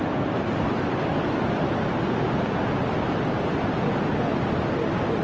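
Flash-flood torrent of muddy, stone-laden water rushing steadily over a road and across a bridge deck.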